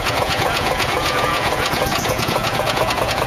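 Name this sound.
tractor engine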